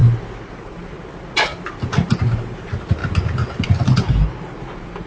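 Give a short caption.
Typing on a computer keyboard: irregular keystrokes and clicks, a few sharper ones standing out.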